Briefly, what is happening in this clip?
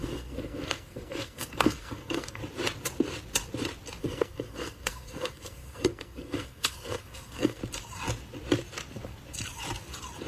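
Ice balls dusted with matcha powder being bitten and chewed: a dense, continuous run of sharp crunches and cracks of breaking ice.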